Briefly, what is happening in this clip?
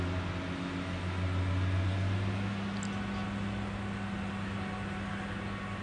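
Claas Jaguar 970 forage harvester running under load, chopping maize: a steady deep engine drone over the constant rush of the chopper and crop blower.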